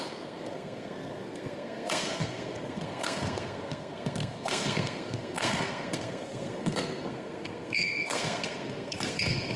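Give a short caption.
Badminton rally.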